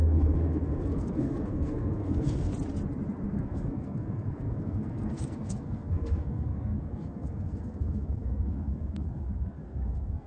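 Low, steady road and engine rumble heard from inside a moving car's cabin, growing quieter near the end.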